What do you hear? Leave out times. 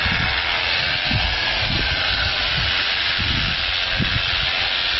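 Electric sheep-shearing handpiece running steadily as it cuts through the fleece, a continuous hissing buzz.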